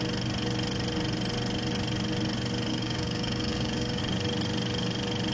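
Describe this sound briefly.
Film projector running: a steady mechanical whir and hum with a few fixed whining tones, unchanging throughout.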